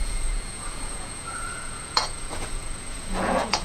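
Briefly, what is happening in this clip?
Flat metal spatula scraping and knocking against a heavy-bottomed iron pan while stirring a thick, sticky mix of crushed peanuts and jaggery syrup, in several separate scrapes.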